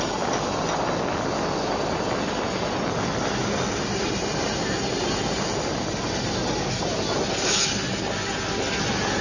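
Steady low drone of a boat's engine under a constant rush of wind and water noise, as heard aboard a moving boat, with a brief hissing swell about seven and a half seconds in.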